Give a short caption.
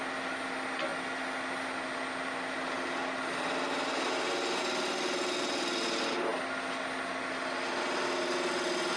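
Wood lathe running with a steady motor hum while a hand-held turning tool cuts the outside of a spinning piece of branch wood.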